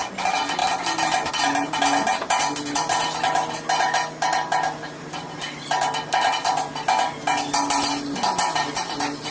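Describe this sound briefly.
Rapid, repeated scraping and clinking of hand tools on the metal back plate of an air compressor as it is cleaned, with a metallic ring.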